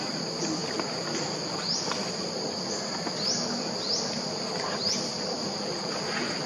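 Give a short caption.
Insects calling in a steady high buzz.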